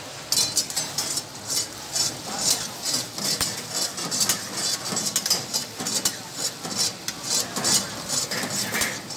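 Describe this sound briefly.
A metal ladle repeatedly clanks and scrapes against an iron karahi wok as lamb pieces are stirred and fried in fat, with a steady sizzling hiss underneath.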